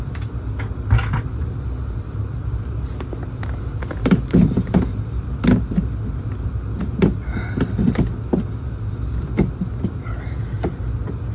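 Hands working CPVC water pipe under a floor: scattered knocks, clicks and rustling as the pipe is moved among insulation, over a steady low hum.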